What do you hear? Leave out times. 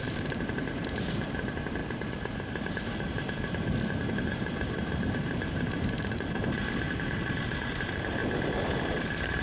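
Paramotor engine idling steadily in flight, its propeller windmilling in the airflow while the wing soars on ridge lift.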